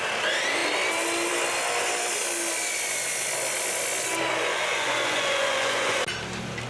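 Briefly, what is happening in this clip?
Mechanical power hammer pounding a red-hot steel blade blank on its anvil die.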